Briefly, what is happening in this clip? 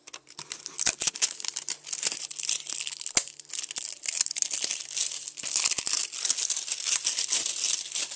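Shiny plastic wrapping being torn and crinkled by hand.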